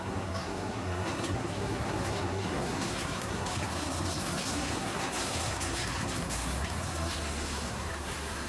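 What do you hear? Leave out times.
Water spraying from a garden hose onto succulent leaves and soil, a steady spray throughout, with a small bird chirping now and then.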